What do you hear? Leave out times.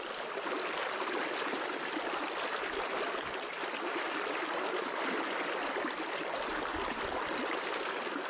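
River water rushing and burbling over rocks in a shallow side channel.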